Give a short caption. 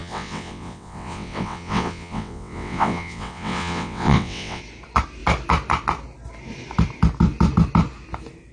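Trading cards and their cardboard box being handled: sharp clicks and taps as a tight stack of cards is worked out of the box.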